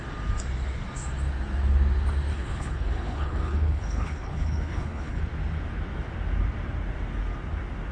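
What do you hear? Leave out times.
Street traffic with a vehicle's reversing alarm beeping at an even pace almost the whole time, over a continuous low rumble.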